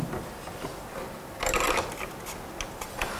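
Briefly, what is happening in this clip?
Plastic monitor stand parts knocking and clicking as the stand upright is handled and fitted onto the back of a monitor: a few light knocks.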